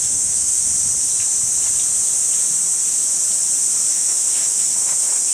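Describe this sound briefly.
Insects droning in a steady, unbroken high-pitched chorus, with faint scattered ticks.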